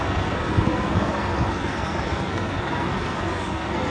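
Boeing 747-400 freighter's four jet engines running at a distance, a steady rumble with no change in pitch.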